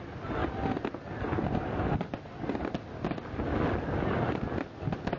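Fireworks display: many aerial shells bursting in rapid, overlapping succession, a continuous barrage of bangs.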